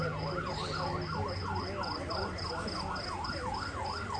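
Vehicle siren on a convoy of SUVs yelping, its pitch sweeping up and down about twice a second, over a steady low engine hum. A high beep repeats about three times a second.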